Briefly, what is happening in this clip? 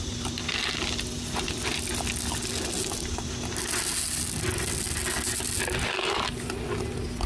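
Dry pet-food kibble being poured out of a plastic container onto the dirt.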